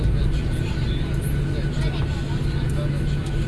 Lawica Airport, runway, flight to Rome - take off
(binaural recording)
roar of engines and cabin ambience during take off